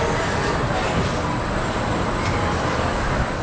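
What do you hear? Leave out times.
Cobra's Curse spinning coaster car rolling slowly through the station on the track's rubber drive tyres, a steady mechanical rumble.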